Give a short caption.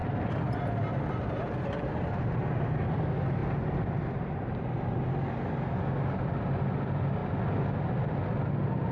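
Golf cart driving along airfield pavement.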